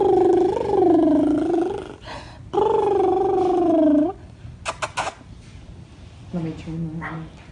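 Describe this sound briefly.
Three-week-old Shih Tzu puppies squeaking in short, high-pitched chirps.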